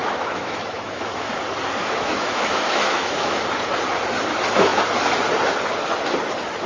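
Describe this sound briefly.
Sea waves washing with wind on the microphone.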